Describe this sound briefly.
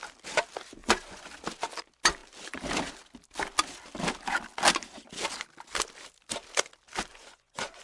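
Footsteps walking through loose garbage: a dense, irregular run of crunchy, crackling steps through trash, with the crunch and squish of the rubbish underfoot.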